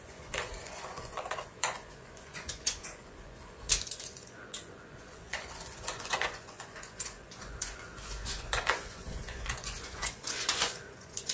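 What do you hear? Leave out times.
Fluted pastry wheel rolling through partly baked crispbread dough on a parchment-lined metal baking tray: faint, scattered clicks and light scrapes, with a few sharper ticks later on.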